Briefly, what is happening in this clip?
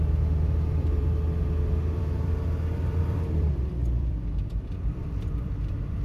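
Car engine and tyre noise heard from inside the cabin while driving. The engine note holds steady.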